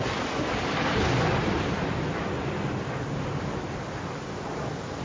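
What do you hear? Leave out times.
Thunderstorm: steady rain with rolling thunder.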